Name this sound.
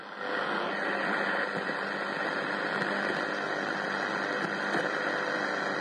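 radio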